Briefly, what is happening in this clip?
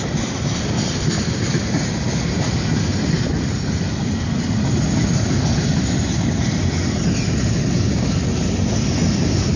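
Freight cars of a Florida East Coast Railway train rolling past: a steady, loud rumble of steel wheels on rail.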